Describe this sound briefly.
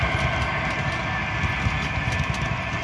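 A model Class 66 diesel locomotive's sound decoder plays its diesel engine note through the loco's small onboard speaker. The sound fades steadily as the train moves away. Model wagon wheels add a low rumble and, in the later part, light clicking on the track.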